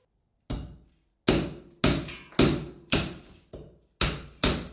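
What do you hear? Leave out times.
A hatchet chopping blocks of ice in a stainless steel stockpot.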